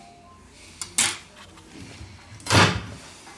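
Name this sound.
heat gun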